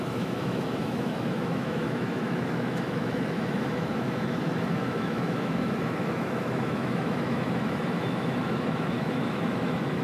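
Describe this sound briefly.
Steady flight-deck noise of a four-engine Boeing 747-400F on final approach with gear down and flaps 30: airflow and engine sound as an even rush with a low hum. Faint steady high tones sit over it.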